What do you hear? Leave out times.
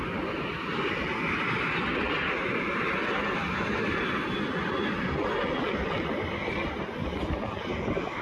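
Boeing 737 airliner's jet engines at takeoff thrust, a loud steady rumbling noise as it climbs away.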